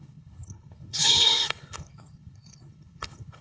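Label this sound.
sheep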